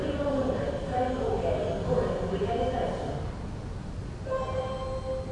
inner yard window, Piazza Cornelia Romana, Trieste, Italy - morning news